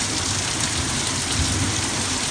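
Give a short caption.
Heavy rain pouring down onto a driveway, garden and the roof edge.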